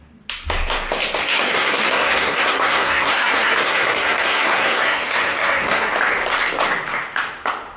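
Audience applauding, starting suddenly about half a second in and thinning to a few last claps near the end.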